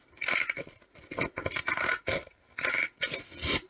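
Scissors cutting through folded paper: a run of short snips in several clusters, with brief pauses between.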